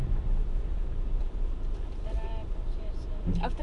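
Steady road and engine noise inside a moving car's cabin, a low rumble, with a brief soft voice about halfway through and another near the end.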